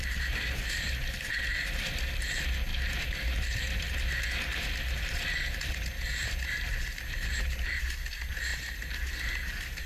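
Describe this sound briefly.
Wind buffeting the microphone of a rider on a cantering horse, with hoofbeats on turf and the irregular rattle and creak of tack.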